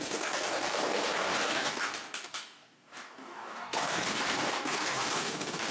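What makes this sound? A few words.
paintball marker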